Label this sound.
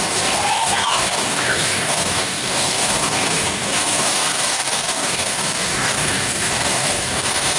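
water tap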